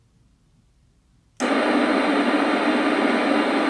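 Homemade regenerative airband receiver, silent at first, then about one and a half seconds in its speaker suddenly opens into a loud, steady hiss. This is the squelch opening as an air traffic control transmission comes on the air, just before the voice is heard.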